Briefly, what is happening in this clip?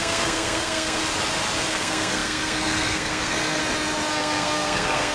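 A radio football commentator's drawn-out goal cry of "gol" for a Colo Colo goal.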